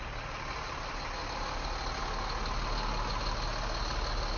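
Fire truck's heavy engine running close by with a steady low rumble that grows slowly louder as the truck draws up.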